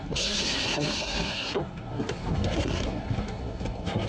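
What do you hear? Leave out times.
Wind on the microphone and water moving around a small fishing skiff, with a few light knocks.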